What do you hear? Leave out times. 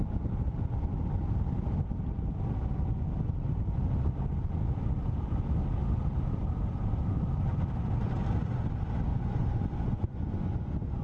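Riding on a motorcycle at road speed: heavy wind rush on the bike-mounted camera's microphone over the engine's steady running, with a faint whine that shifts slightly in pitch.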